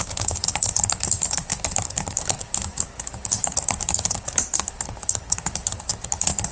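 Typing on a computer keyboard: a quick, uneven run of keystrokes, several a second, without a break.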